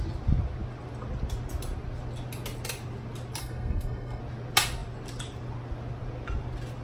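Kitchen shears snipping and cracking through crab leg shells: a string of short, sharp cracks, the loudest about four and a half seconds in, with a few dull thumps of shells being handled.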